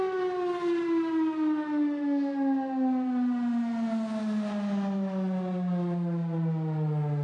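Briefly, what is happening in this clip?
1950s Federal Sign & Signal Thunderbolt 1000 rotating air raid siren sounding the attack signal.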